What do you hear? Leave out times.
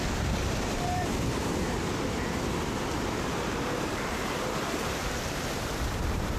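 Small waves breaking and surf washing through the shallows, loud and steady, with wind buffeting the microphone.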